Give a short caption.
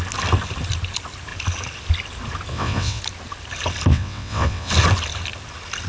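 Choppy water splashing and slapping against a kayak's hull in irregular bursts, over a steady low wind rumble on the microphone.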